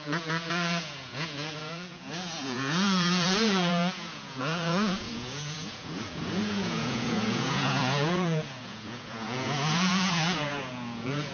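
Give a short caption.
Dirt bike engine heard close up from the rider's own bike, revving up and easing off over and over, its pitch rising and falling with each twist of the throttle and gear change.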